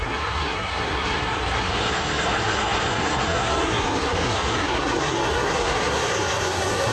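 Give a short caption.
Airliner on approach to land flying past.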